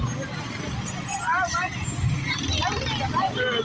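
Large truck's engine rumbling low and steady as the truck rolls slowly past, with people's voices and chatter over it.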